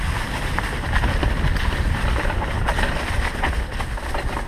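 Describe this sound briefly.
Mountain bike riding over a leaf-covered dirt trail: wind rumbling on the camera microphone over tyre noise.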